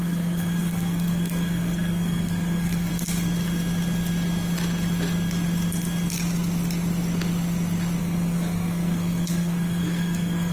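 A steady low hum, the loudest sound, under scattered faint clicks and crackles of chicken being pulled apart by hand and bitten.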